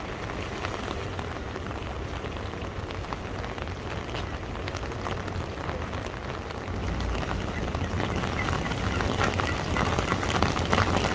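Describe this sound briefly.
Heavy rain falling and striking hard surfaces, a dense, steady hiss of countless drop hits.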